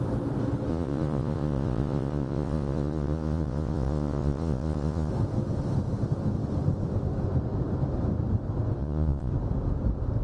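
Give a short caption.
Tunnel car wash machinery heard from inside the car cabin: a steady, loud low rumble with a hum.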